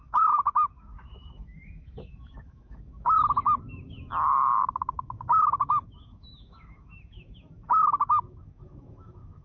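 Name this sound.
dove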